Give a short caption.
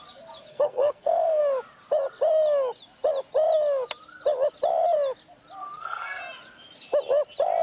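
Spotted dove cooing: short phrases of low, repeated coo notes with brief pauses between them.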